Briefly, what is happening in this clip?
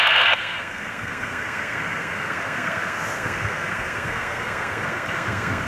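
Four-engine KLM Boeing 747 jet passing low overhead on final approach.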